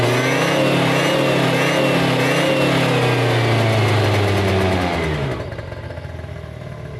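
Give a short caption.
Derbi Atlantis 50cc two-stroke scooter engine on its stock exhaust, held at high revs with the rear wheel spinning free.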